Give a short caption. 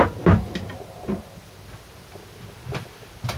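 Steel transfer-box selector shaft assembly, with its coil spring, being set down on a wooden workbench.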